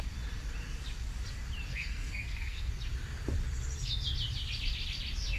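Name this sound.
bird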